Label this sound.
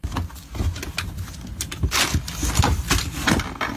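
dog in box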